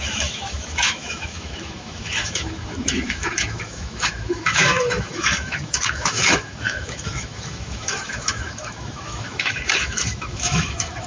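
Hands raking through a heap of larvae frass on a wire-mesh sieve: faint, irregular rustles and crackles, with two louder sharp clicks about four and a half and six and a half seconds in.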